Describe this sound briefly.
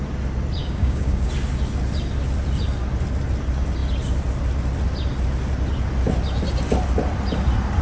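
A small bird chirping.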